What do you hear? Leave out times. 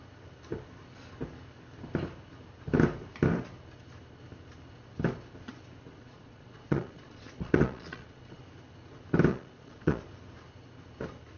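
Spatula folding meringue into batter in a stainless steel bowl.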